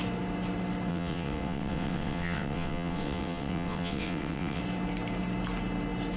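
Someone eating noodle soup: a ceramic soup spoon clicks softly against the bowl a few times among quiet chewing and sipping, over a steady low hum.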